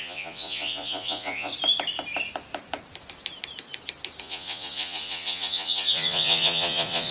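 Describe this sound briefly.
Birds chirping and singing, many short calls overlapping, with a fast pulsing trill in the first part.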